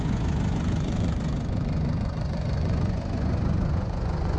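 Antique tractor engines running steadily, the nearest an old Deutz tractor close alongside.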